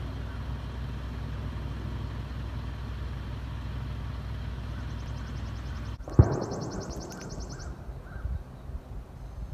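Steady low rumble of a vehicle engine idling that cuts off abruptly about five and a half seconds in. A single sharp thump follows, with a fast high-pitched trill around it.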